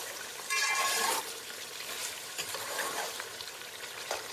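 Metal spoon stirring chicken and masala in an aluminium pot, with a loud ringing scrape against the pot about a second in and lighter scrapes after, over the faint sizzle of the masala frying. The masala is being fried down until it smells roasted.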